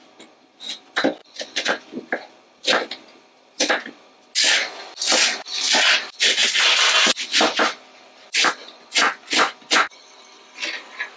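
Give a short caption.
Kitchen cooking sounds.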